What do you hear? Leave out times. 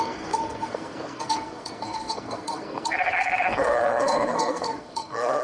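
Sheep bleating: several quavering bleats.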